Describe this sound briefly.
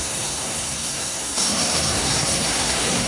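Compressed-air blow gun hissing as it blows off machined crawler track links in a CNC fixture.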